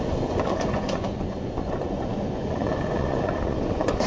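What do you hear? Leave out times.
Alpine coaster sled running fast along its tubular steel track: a steady rumble of wheels on rail.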